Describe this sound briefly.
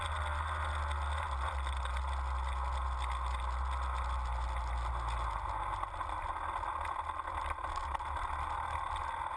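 Honda dirt bike's engine running as it is ridden, heard from a camera mounted on the bike, under a heavy deep rumble of wind on the microphone; the engine pitch rises and falls gently.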